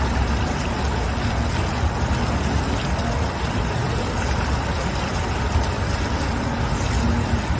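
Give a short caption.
Single-jet fountain splashing steadily as its water column falls back into the pool, with a constant low rumble underneath.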